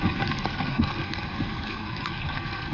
Šlavantai, Lithuania - Ants marching along a twig
Dual contact microphone recording of a twig, with a line of ants marching along back and forth. Impact of wind pressure can also be heard.